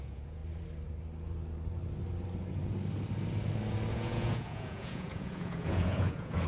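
Off-road rally truck's engine running hard as the truck approaches over sand, growing louder and surging as it passes close by near the end.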